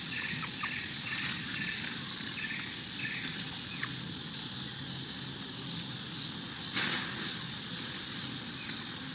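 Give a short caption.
Forest insects buzzing in a steady high drone.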